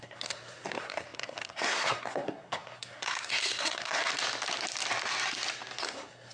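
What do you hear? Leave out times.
Plastic shrink-wrap being torn and peeled off a cardboard box, crinkling and crackling in irregular bursts.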